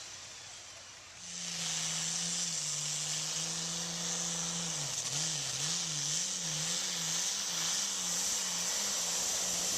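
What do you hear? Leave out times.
Diesel engine of an antique farm tractor under full load, pulling a weight-transfer sled.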